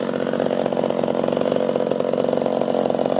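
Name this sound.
chainsaw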